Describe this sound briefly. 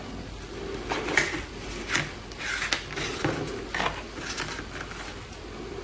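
Game cards being handled and spread out on a table.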